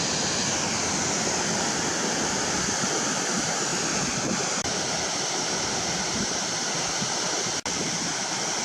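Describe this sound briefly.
Loud, steady rush of fast-flowing water.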